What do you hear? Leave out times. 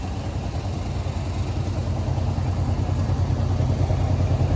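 GE diesel switcher locomotive idling with a steady low drone.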